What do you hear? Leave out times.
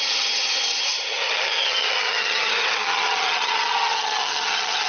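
Evolution Rage 3 sliding mitre saw with a diamond blade grinding steadily through a steel-reinforced pre-stressed concrete lintel.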